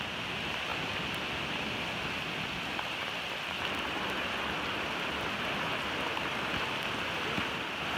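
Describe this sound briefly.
Rushing floodwater of a swollen, muddy stream pouring over rocks.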